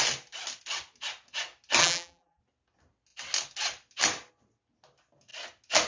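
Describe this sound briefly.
Cordless power driver running in the bolts of a garden tractor's rear-end cover in short trigger pulls.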